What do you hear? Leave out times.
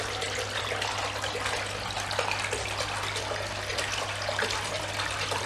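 Water from the Geyser Peak cascading garden fountain splashing and trickling steadily as its pump pushes a bubbling jet up through the top rocks and the water spills down the rock tiers into the basin, with a steady low hum underneath.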